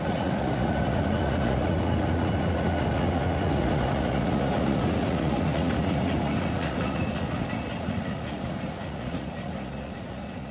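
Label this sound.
diesel locomotive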